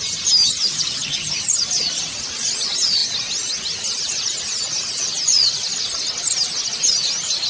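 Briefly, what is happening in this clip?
A group of white-eyes (pleci) chattering and singing together, with many overlapping thin, high chirps and quick twittering phrases and no break.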